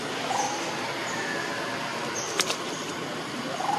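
Outdoor forest ambience: a steady hiss with faint high-pitched thin tones coming and going, a brief click about two and a half seconds in, and two short faint squeaks, one about half a second in and one near the end.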